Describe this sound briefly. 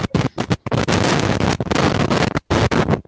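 Loud crackling, scraping noise on an open microphone in a video call.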